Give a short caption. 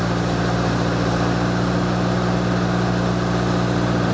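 Light aircraft piston engine and propeller droning steadily, heard from inside the aircraft carrying the camera.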